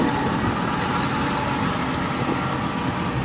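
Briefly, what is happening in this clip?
Kubota DC-70 combine harvester's diesel engine running steadily as the tracked machine drives along.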